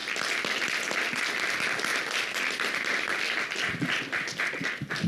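Audience applauding, dense clapping at the close of a talk that thins out and fades near the end.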